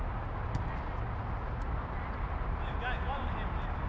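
Distant players' voices calling out across a football pitch over a steady low rumble, with a few faint sharp clicks.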